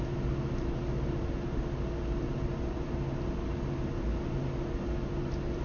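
Steady background hum with a faint even hiss: the room tone of the recording, with no speech.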